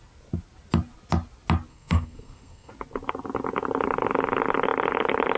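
Courtship signalling between Purple Earth Tiger tarantulas (Cyriopagopus sp. hati hati): the female taps four times, sharp and evenly spaced after a faint first knock, and the male answers with a rapid drumming rattle that builds in loudness and keeps going.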